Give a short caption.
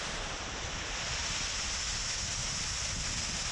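Snowboard sliding and carving over soft spring slush, a steady hiss of the board on the snow, with wind buffeting the microphone.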